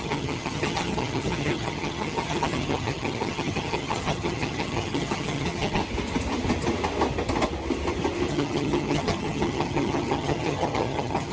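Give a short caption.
Passenger train carriage rolling along the track, heard from inside at the open rear door of the last car: a steady rumble of wheels on rail with frequent irregular clicks and clatter from the rail joints. The train is climbing a grade up the pass.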